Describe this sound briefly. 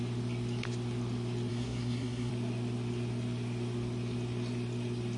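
Steady low electrical hum of running aquarium equipment, such as a pump or filter.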